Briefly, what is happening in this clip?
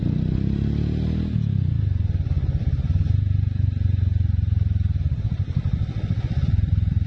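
Motorcycle engine heard from the rider's seat while riding along a street.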